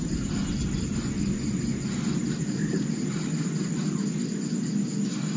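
Insects trilling steadily in a high, pulsing chorus over a steady low rumble, with a few faint ticks near the end.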